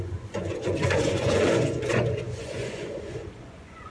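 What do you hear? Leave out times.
A wheelbarrow being scraped out with a long-handled garden tool.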